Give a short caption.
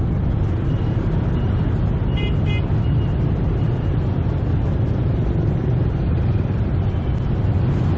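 Motorbike traffic stopped in a dense crowd: a steady low rumble of idling engines, with horns beeping.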